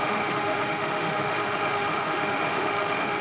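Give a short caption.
Metal lathe running while a carbide insert tool turns a steel blank, a steady machine whine over the cutting noise.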